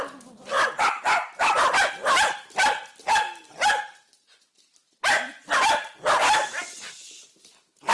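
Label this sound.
dog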